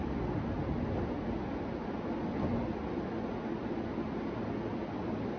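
Tokaido Line rapid electric train departing, a steady loud rumble of wheels and running gear.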